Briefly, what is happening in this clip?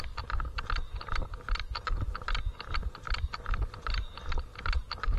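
Steady footfalls of a trail runner on a mountain path, heard through a body-worn camera as a regular rhythm of dull thumps with sharp clicks of feet, and possibly pole tips, on stony ground.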